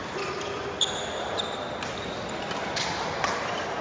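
Badminton rally on an indoor court: a handful of sharp racket hits and footfalls, some with short squeaks of shoes on the court floor, over the steady background noise of the hall.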